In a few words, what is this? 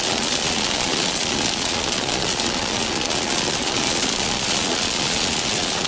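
rain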